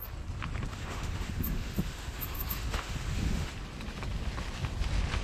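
Ragley Big Wig steel hardtail mountain bike rolling downhill over rock and dry fallen leaves: tyre noise on the leaves and trail, with many scattered knocks and rattles from the bike and a low rumble underneath.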